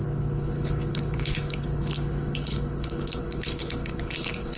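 Small plastic sauce packet crinkling as it is squeezed out between the fingers: a scatter of quick sharp crackles, over a steady low hum.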